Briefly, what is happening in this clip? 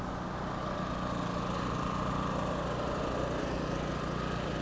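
Street traffic.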